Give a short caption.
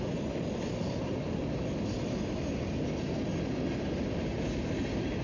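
Freight cars of a long mixed freight train rolling past, their wheels making a loud, steady rumble on the rails.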